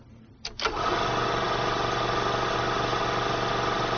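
A motor starting: a few sharp clicks in the first second, then a steady mechanical running sound at an even level.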